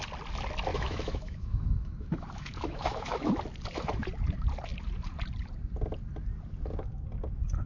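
A hooked fish splashing and thrashing at the surface beside a kayak as it is brought in and grabbed by hand. There are two bouts of splashing, one right at the start and one about three seconds in, then a few small knocks of handling.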